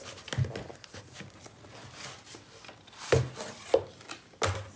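A rigid Aquabord hardboard panel and a paper block being handled and lifted out of a cardboard box: four dull knocks of board against board and cardboard, with sliding and rubbing in between.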